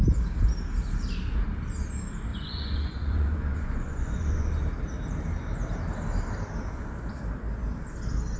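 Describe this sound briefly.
Birds chirping and singing in the background over a low steady rumble. A few dull knocks come from the canvas and its wooden corner wedges being handled on a wooden table.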